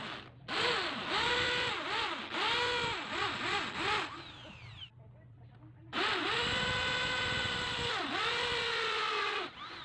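Hammer drill with a 1/4-inch masonry bit boring into a ceramic stair tile. In the first run its whine sags and recovers in pitch again and again as the bit is pressed into the tile, then falls away as it spins down. A second, steadier run starts about five and a half seconds in.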